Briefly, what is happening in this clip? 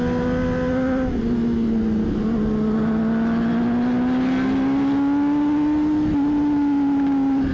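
Honda CBR600RR inline-four engine heard from onboard while riding, its pitch rising and falling with the throttle through the bends, over steady wind noise.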